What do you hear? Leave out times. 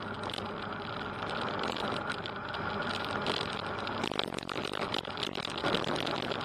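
Motorcycle riding on a gravel track: the engine runs steadily under a constant rush of noise, with scattered knocks and rattles from the rough surface.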